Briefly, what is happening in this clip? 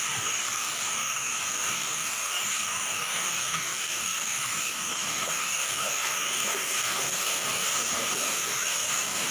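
Small waterfall pouring into a rocky pool: a steady, even rush of falling water.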